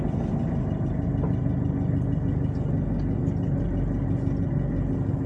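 A vehicle engine running steadily at low revs, a constant low hum that neither rises nor falls.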